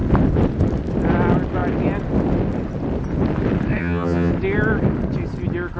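Bicycle rolling fast over a rough dirt track with a continuous rumble and rattle, and wind buffeting the helmet-mounted microphone. A few short bits of the rider's voice come through.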